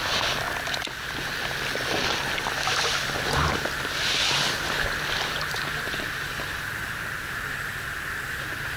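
Water swishing and lapping against an inflatable fishing raft as it is moved on calm water, with soft splashes in the first half. A single sharp click comes about half a second in, and a steady high-pitched drone runs underneath.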